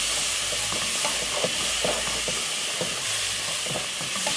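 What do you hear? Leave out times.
Seasonings, browning and ketchup sizzling in hot oil in a pot while being stirred with a spoon.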